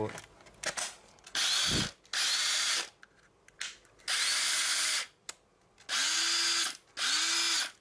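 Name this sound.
cordless drill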